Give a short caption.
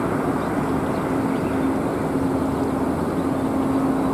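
Harbour ambience: a steady engine hum over an even rushing noise.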